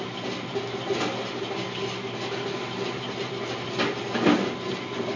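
Steady low mechanical hum from an unseen machine, with a few short knocks and rustles, the loudest a little before four and a half seconds in.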